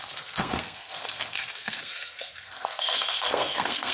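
Plastic parcel packaging and bubble wrap crinkling and crackling as a parcel is cut and pulled open by hand, with many sharp irregular clicks. A thin steady high tone joins in the last second.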